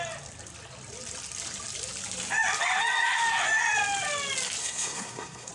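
A rooster crows once, a pitched call starting a little under two and a half seconds in, lasting about two seconds and falling away at the end. Under it, water is poured from a plastic dipper over a wet dog.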